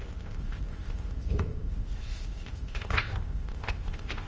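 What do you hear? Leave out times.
Soft gym chalk blocks crushed and crumbled by hand in a tub of loose chalk powder. Dry crunching comes in irregular bouts, with a few sharp snaps where pieces break.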